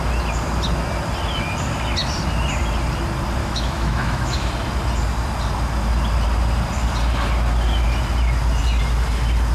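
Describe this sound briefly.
Outdoor ambience: a steady low rumble with small birds chirping now and then.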